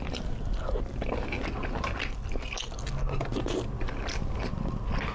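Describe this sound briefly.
Close-miked eating of cat's eye sea snails: many small irregular clicks and crunches from the shells being handled and the meat being bitten and chewed, with a few louder wet mouth sounds now and then.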